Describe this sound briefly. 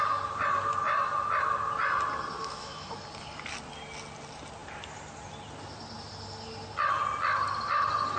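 Great horned owl hooting.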